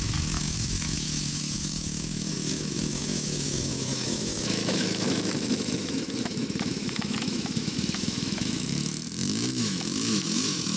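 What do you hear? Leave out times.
Piston engines of large radio-controlled model warplanes at landing throttle. One runs quietly as a model taxis on grass.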